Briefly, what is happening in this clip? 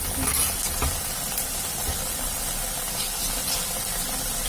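Besan-battered potato sticks frying in hot mustard oil in a wok: a steady high sizzle that swells louder several times as more battered pieces are dropped into the oil.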